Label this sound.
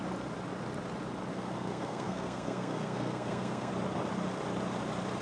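vehicle engine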